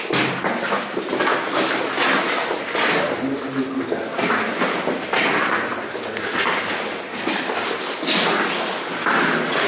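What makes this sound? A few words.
footsteps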